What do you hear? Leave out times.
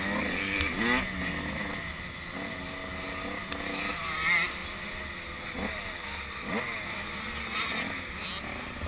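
KTM 85 two-stroke motocross bike engine revving hard, its pitch climbing and dropping again and again as it accelerates and shifts, with wind rumble on the helmet-mounted microphone.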